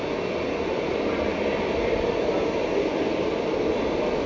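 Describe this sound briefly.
Steady, even roar of a waste incinerator's forced-draft Lamborghini gas burners firing, their fans and flames running together while the chamber burns its load.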